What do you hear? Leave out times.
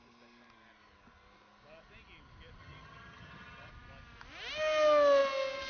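Electric motor and 7x5 propeller of a foam RC jet (2806.5-size 1800 kV motor on 4S) whining in flight, the pitch rising and falling with throttle and with each pass.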